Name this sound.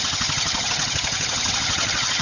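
airsoft gun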